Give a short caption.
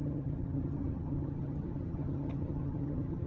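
Steady road noise inside a car cruising at highway speed: an even low rumble of tyres and engine heard from the cabin.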